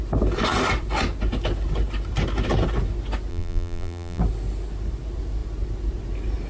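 Scoop digging into powder inside a stand-up bag: a few short rustles and scrapes, the loudest about half a second in, with quiet stretches between.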